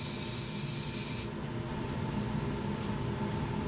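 Aerosol spray paint can hissing in one continuous spray, decanting paint into a plastic cup, cutting off suddenly about one and a half seconds in. A few short hisses follow.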